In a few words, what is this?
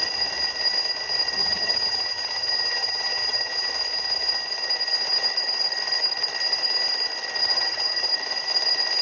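alarm clock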